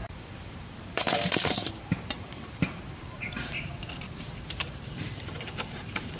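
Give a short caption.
Handling noise.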